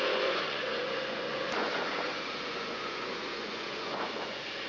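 Suzuki SV650 V-twin motorcycle engine running while riding, under steady wind and road noise. Its engine note is clearest at the start, then sinks into the wind noise.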